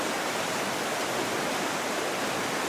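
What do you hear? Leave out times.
River in flood rushing over shallow stony rapids: a steady, unbroken rush of fast water.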